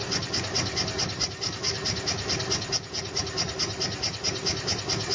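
Homemade Stirling engine running fast, driving a car alternator: a rapid, even clatter of about eight beats a second over a steady hum. The alternator's field windings are disconnected, so it takes little load and the engine runs up to high speed.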